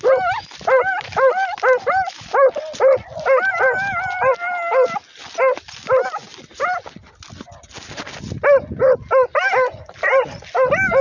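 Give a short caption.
Two rabbit hounds baying on a rabbit's trail.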